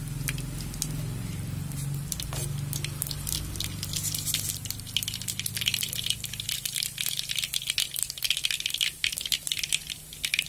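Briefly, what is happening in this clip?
Mustard seeds crackling and popping in hot oil as they temper.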